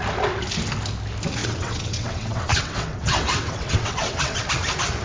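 Waterboarding: water splashing onto a cloth over a man's face, in rapid irregular splatters from about two and a half seconds in, mixed with his muffled gasping. A single sharp knock comes just before the splashing.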